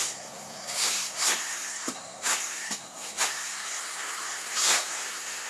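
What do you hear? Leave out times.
Numatic Henry vacuum cleaner running steadily.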